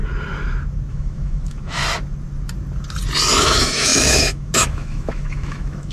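A person blowing on and slurping hot ramen noodles: a few short breathy puffs and one longer one about three seconds in, over a steady low hum.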